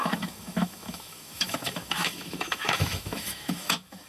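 Irregular clicks, taps and rustling from hands handling a charger cable and a portable power station's plastic casing as the charger lead is plugged into the input socket on the back. Two sharper clicks come about halfway through and near the end, over a faint low hum.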